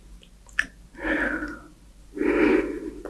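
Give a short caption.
A woman breathing audibly close to the microphone.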